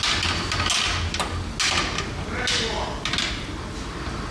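A C5 Corvette's stock headlight assembly being handled and worked loose from its mount: irregular sharp clicks and knocks, most of them in the first two seconds, a last pair a little after three seconds in.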